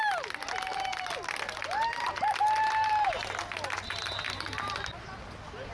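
Spectators cheering a big play at a football game: long drawn-out yells with hand clapping. The sound cuts off suddenly a little after four and a half seconds in.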